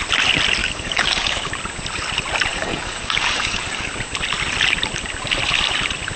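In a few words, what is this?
water splashing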